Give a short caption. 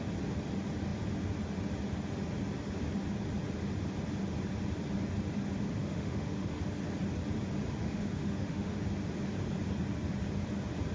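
Steady low mechanical drone with a constant hum, unchanging throughout.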